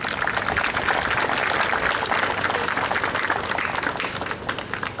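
Crowd applauding: many hands clapping. The clapping starts suddenly, swells for about two seconds, then thins out and fades near the end.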